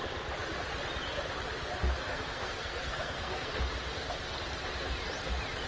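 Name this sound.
outdoor ambience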